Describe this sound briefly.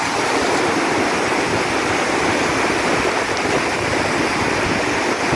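Pacific surf washing up a sandy beach in shallow, foaming waves: a steady rush of breaking water, with wind buffeting the microphone. The sound shifts abruptly a few times.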